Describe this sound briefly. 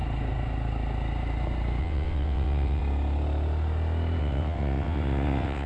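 Honda Monkey's small single-cylinder four-stroke engine pulling the bike along a road.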